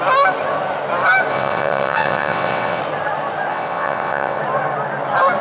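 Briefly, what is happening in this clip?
A flock of geese honking, a continuous chatter of many overlapping calls.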